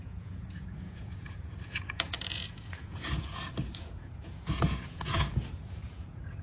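Hand screwdriver clicking and scraping as Torx screws are worked loose from a plastic cordless-drill housing, with the tool and drill being handled. The sounds come as a few short clusters, about two seconds in and again around four to five and a half seconds, over a faint low hum.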